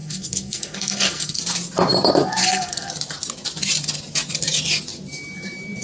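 Steel CVT clutch bell set down on a concrete floor about one and a half seconds in: one sharp metallic clang with a short ringing tail. Lighter knocks and rustles of parts and sandpaper being handled come before and after.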